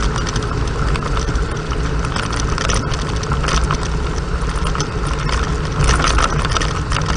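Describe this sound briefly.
Off-road vehicle engine running steadily while driving a bumpy dirt trail, with frequent short knocks and rattles over the engine drone.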